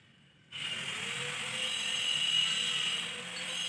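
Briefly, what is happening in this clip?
Two short bird chirps over faint outdoor background.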